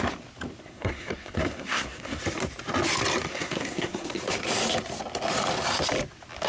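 Cardboard figure box being opened by hand: scraping, rustling and small clicks of the flaps and sides, then a clear plastic blister tray sliding out of the box near the end.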